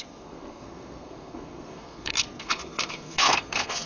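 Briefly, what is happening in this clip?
Small metal sewing-machine attachments being handled in a metal tray: irregular sharp clinks and rattles of metal on metal, with some scraping.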